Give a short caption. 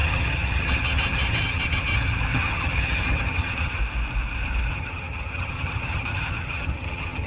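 Motorcycle ridden through city traffic, heard from the rider's seat.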